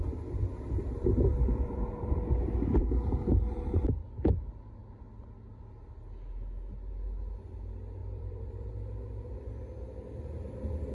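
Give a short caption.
Alstom Lint 41 diesel railcar.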